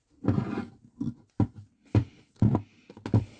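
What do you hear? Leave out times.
Handling noise from SN-48B ratchet crimping pliers and a metal flat spade terminal being fitted into the jaws.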